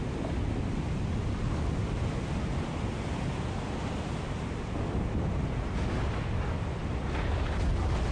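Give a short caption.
Heavy rain falling steadily.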